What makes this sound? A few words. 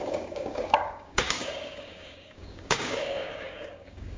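toy blaster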